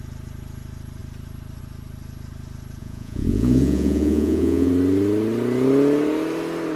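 A motor vehicle's engine running steadily at low revs, then about three seconds in it revs up, its pitch rising for a few seconds before dropping away near the end.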